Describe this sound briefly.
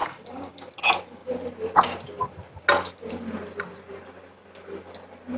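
A metal spoon clinks against a steel kadai and bowls while besan bhallas are deep-fried.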